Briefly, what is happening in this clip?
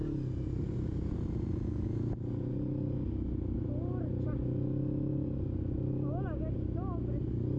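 Quad bike engine running continuously as it is ridden, its pitch rising and falling with the throttle, with a few short, higher-pitched wavering sounds at several moments.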